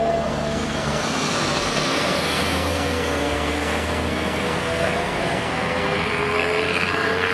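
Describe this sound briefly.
A car drives up close and slows to a stop.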